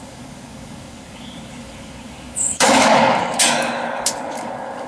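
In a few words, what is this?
pistol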